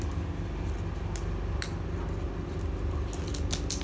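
A few light clicks of scissors being handled, a cluster of them near the end, over a low steady background hum.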